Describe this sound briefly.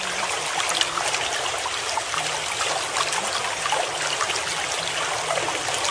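Running water of a stream, a steady even rush with small trickling splashes.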